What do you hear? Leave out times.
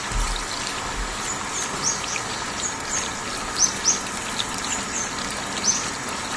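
Water running steadily from a pipe and splashing, with a bird giving short high chirps again and again over it.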